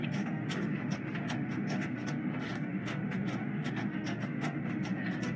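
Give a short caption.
Ballpoint pen drawing on paper: quick, irregular ticks and scratches as the pen strokes, over a steady low hum.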